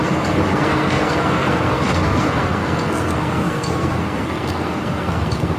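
Volvo L110H wheel loader's diesel engine working under load while its plough and ice-ripping blade scrape along the packed-snow road, pushing snow. A steady grinding rumble with a low hum under it, fading slightly as the loader moves away.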